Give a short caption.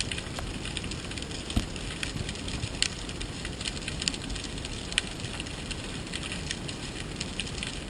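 Underwater ambience picked up through a camera housing.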